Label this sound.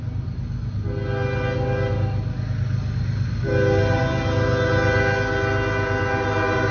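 train horn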